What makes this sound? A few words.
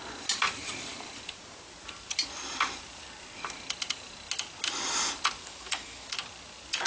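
VCR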